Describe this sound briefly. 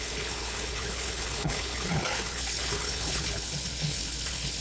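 Kitchen tap running into a stainless steel sink in a steady hiss while dishes are washed by hand, with scattered clinks and knocks of plates and cups against the sink.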